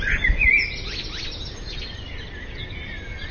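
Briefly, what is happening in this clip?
Birds chirping and singing, a dense chorus of short, quick calls and trills.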